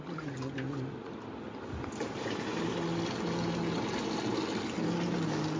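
Red sweetened drink sloshing and splashing as it is stirred and scooped by hand with a plastic jug in a large plastic tub. A low droning tone comes and goes behind it.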